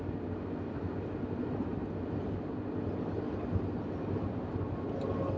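Steady low road and engine rumble inside the cabin of a moving car.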